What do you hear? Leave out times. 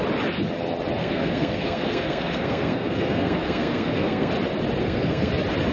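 Loud wind rushing and buffeting the microphone of a skydiver's camera in the airstream.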